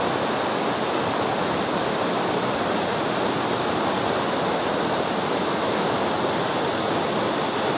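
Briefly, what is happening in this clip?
Shallow river water rushing over rocks, a steady even rush.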